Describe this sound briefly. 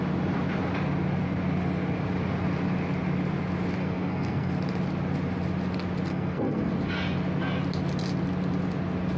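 Plastic bubble-wrap packaging rustling and crinkling as it is cut and pulled open by hand, with a few sharp crackles and clicks, over a steady low hum and background noise.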